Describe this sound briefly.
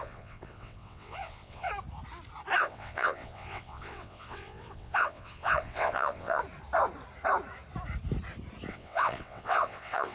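American Pit Bull Terriers barking in quick, repeated barks.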